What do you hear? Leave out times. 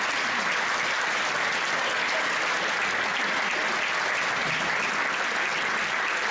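Audience applauding.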